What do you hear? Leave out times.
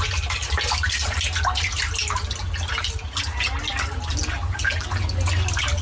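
Many fish thrashing in shallow water in a small earthen hole, making a continuous irregular run of small splashes and drips, over a steady low rumble.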